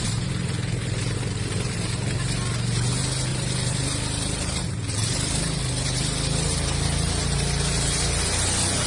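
Small boat engines on a river, running steadily under a heavy hiss. The sound grows louder near the end as a motorboat approaches.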